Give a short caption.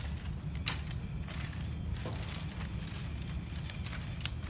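Dry sticks being handled and cut with a small hand saw: wood scraping and rubbing, with dry leaf litter crackling. Irregular sharp cracks stand out.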